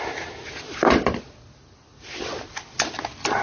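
Scattered sharp knocks and clicks of hand work on parts and tools, one loud knock about a second in and a cluster of lighter clicks near the end, with soft rustling between.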